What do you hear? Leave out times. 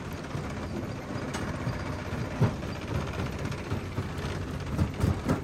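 Stone jaw crusher running with a steady mechanical drone, with rock cracking and knocking in the jaws.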